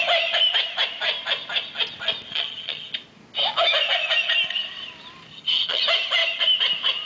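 Laughing plush bull toy playing recorded laughter through its small speaker: rapid, thin ha-ha-ha bursts in three bouts, broken by short pauses about three and five and a half seconds in.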